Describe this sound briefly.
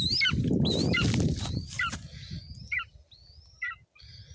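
A bird of prey calling over and over in short, high yelps that rise and fall in pitch, about a dozen in all.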